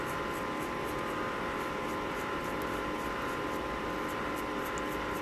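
Fiberglass cleaning pen scrubbing the legs of an EEPROM chip: faint scratchy strokes, about three a second, to clear dirt off the pins. A steady low electrical hum runs underneath.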